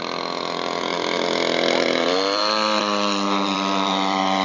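Engine and propeller of a radio-controlled P-51 Mustang scale model flying a low pass, a steady buzzing note whose pitch drops a little over two seconds in and then holds steady.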